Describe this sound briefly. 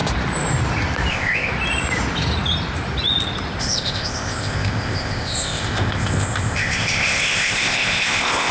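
Small songbirds chirping and singing, many short high notes, over a low steady rumble.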